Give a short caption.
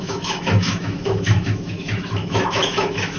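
A small whisk stirring yogurt with a little warm milk in a bowl to smooth out the lumps: quick light ticks and scrapes of the whisk against the bowl.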